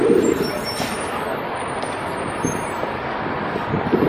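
City road traffic passing through an intersection: a steady noise of engines and tyres, louder for the first half second.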